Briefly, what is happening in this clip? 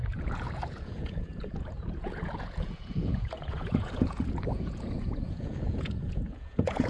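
Steady low rumble of wind and water against the microphone aboard a small fishing boat.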